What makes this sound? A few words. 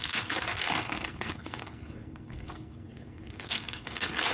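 card pack wrapper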